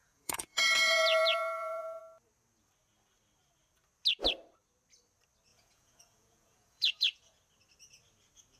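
A caged black-headed bulbul (kutilang sutra) calls twice, each time a quick pair of high chirps sliding down in pitch. About half a second in, a click is followed by a loud bell-like ding that rings and fades over a second and a half.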